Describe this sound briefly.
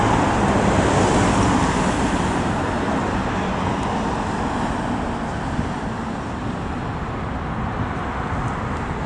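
Jet airliner on landing approach passing close overhead.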